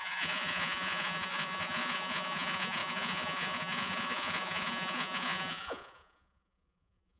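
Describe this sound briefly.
Pneumatic straight die grinder with a round grinding burr, running at full speed and grinding into the head of a stainless steel M6 countersunk bolt.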